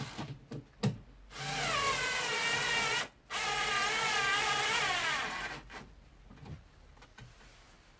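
A car's electric window motor runs twice, driving the glass on a repaired window regulator: a whine with a wavering pitch lasting about two seconds, a brief stop, then a second run that sinks in pitch as it ends. A few knocks come before it.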